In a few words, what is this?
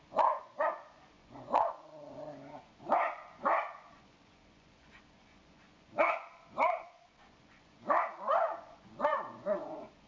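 dog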